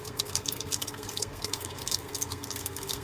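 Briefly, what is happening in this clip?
Several young Virginia opossums chewing banana with open mouths: a dense run of wet smacking and clicking, over a steady low hum.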